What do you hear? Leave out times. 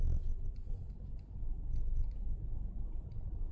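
Wind buffeting the microphone: a loud, irregular low rumble that rises and falls in gusts.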